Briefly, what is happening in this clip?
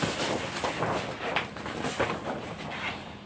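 A large folded paper poster being unfolded and shaken open.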